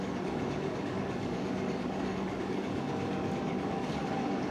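Plastic-moulding workshop machinery running steadily: an even mechanical din with a constant mid-pitched tone over it.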